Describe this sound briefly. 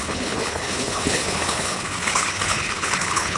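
Battery-powered Trackmaster toy trains running on plastic track: a steady motor-and-gear whir with small clicks from the wheels and track.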